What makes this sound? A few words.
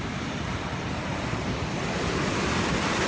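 ocean surf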